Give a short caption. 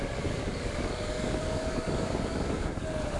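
Racing go-kart's motor heard from on board.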